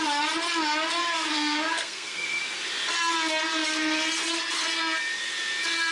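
Electric power tool running with a high whine that wavers up and down in pitch as it works. It breaks off about two seconds in, then runs again.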